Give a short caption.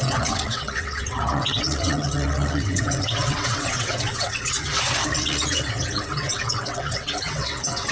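Water trickling and dripping in a small decorative rock fountain.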